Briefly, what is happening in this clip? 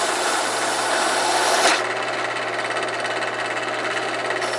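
Bench drill press spinning a wire cup brush with a small forged steel horseshoe piece held against it: a steady motor hum under the scratchy rasp of the wire bristles scouring the metal.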